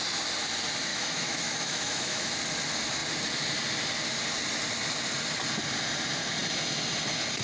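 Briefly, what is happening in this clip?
Hand-held hot-air welding gun blowing steadily as it heat-seals the edge of a single-ply roofing membrane flashing. A few short clicks come through it.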